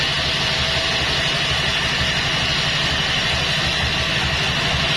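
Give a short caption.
Band sawmill running with its blade cutting lengthwise through a log: a steady machine hum under a hiss of sawing.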